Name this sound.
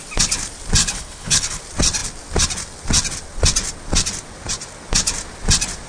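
bed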